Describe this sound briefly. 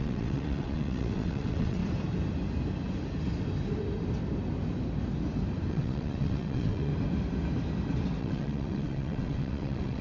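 Freight train cars rolling past in a steady rumble.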